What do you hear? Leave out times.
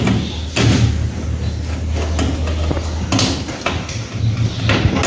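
Scattered clicks and knocks of a screwdriver and wire being worked into a screw terminal on a meter in a steel electrical panel.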